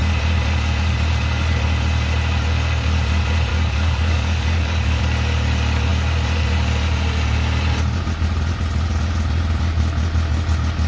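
A side-by-side's engine running steadily while its 4,500 lb electric winch whines, hauling under heavy load on a multi-part snatch-block line against an 8,000 lb shipping container. The higher winch whine cuts off about seven and a half seconds in, leaving the engine running.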